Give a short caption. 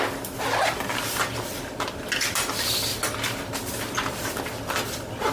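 Clothes and belongings being handled while a suitcase is unpacked: irregular rustling with light knocks and clicks over a steady low hum.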